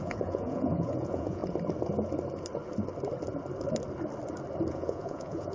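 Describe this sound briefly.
Scuba regulator breathing heard through an underwater camera.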